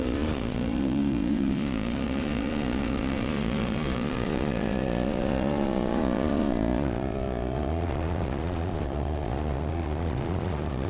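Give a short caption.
Aprilia Tuono V4 Factory's V4 engine under racing load, its pitch climbing through the revs and dropping sharply at each upshift.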